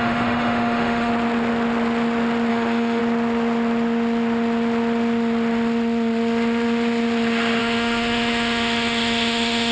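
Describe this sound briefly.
QAV400 quadcopter's brushless motors (MT2212 980 kV) and cut-down 8-inch propellers, heard from the onboard camera in flight.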